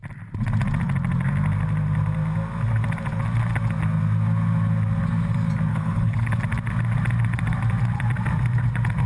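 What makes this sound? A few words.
snowmobile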